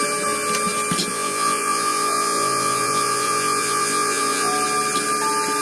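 Small pen-style rotary tool whining steadily as it drills fine holes in a plastic model part. Its pitch dips briefly near the end as the bit loads up, and there is a single click about a second in.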